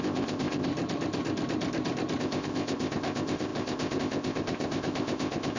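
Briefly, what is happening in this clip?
CNY portable embroidery machine stitching, its needle clattering in a fast, steady rhythm as it runs a test embroidery design after repair.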